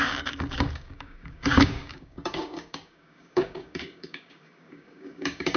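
Milwaukee M18 cordless impact driver run in several short bursts of rapid rattling, driving home the bolts that mount a case to roof bars. The first burst is the longest, about a second, with a high motor whine; the rest are shorter, with pauses between.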